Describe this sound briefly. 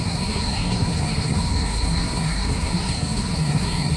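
Doosan crawler excavator's diesel engine running steadily, with a few sharp knocks.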